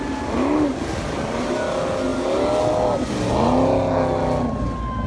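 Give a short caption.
Jet boat engine revving up and down over and over as the boat spins and throws its jet spray.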